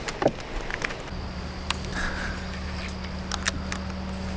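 Clicks and taps of a baitcasting rod and reel being handled, then a steady low hum that sets in about a second in and keeps going, with a few more clicks over it.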